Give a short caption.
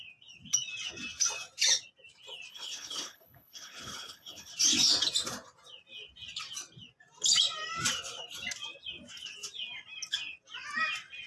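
Lutino peach-faced lovebirds chattering with high, scratchy chirps in irregular flurries.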